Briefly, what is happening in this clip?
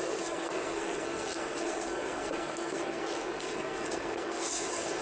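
Chopped onions, green chilies and whole spices sizzling gently in hot oil in a non-stick pan as a wooden spoon stirs them, with scattered small crackles and brief scrapes of the spoon over a steady hum.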